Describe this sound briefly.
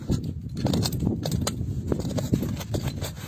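Small metal chisel scraping and chipping at crumbly stone and packed dirt, a steady run of rough scrapes broken by sharp clicks.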